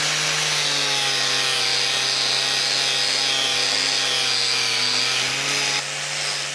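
Angle grinder with a poly strip (clean-and-strip) disc running against a steel stub axle, scouring it clean to bare metal before welding: a steady motor whine under a rough hiss, a little quieter about five and a half seconds in.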